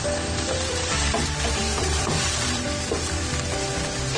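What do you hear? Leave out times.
Raw shrimp sizzling in hot oil and garlic in a non-stick frying pan, stirred with a wooden spatula that knocks and scrapes against the pan now and then.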